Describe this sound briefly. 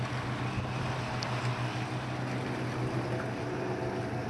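65 m Marinteknik catamaran ferry passing at speed, its engines a steady low drone over the wash of water, with wind rumbling on the microphone.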